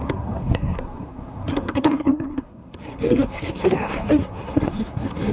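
Farrier's hoof rasp filing the hoof wall of a freshly shod hoof, with a run of quick scraping strokes in the second half, as the wall over the shoe is rounded off to finish the shoeing.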